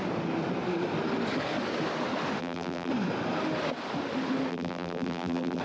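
Small waves breaking and washing up onto a sandy shore, a steady rush of surf.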